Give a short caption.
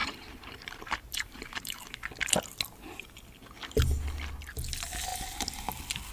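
Close-up eating sounds of creamy spaghetti: wet chewing and several loud slurps, with a utensil scraping the plastic tray.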